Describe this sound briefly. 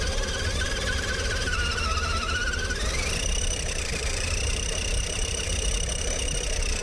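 Electric motor and gearbox whine of a 1/10 scale RC rock crawler driving over mud and rocks. The pitch holds steady.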